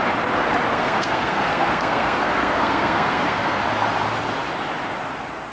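Steady street noise of traffic on a wet road below, a continuous hiss and rumble that fades near the end.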